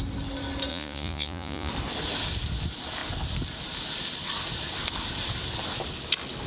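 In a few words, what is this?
wind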